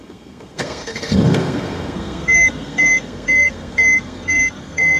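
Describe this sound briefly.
A 2014 Mercedes-Benz E63 AMG S's twin-turbo V8 starting, heard from inside the cabin.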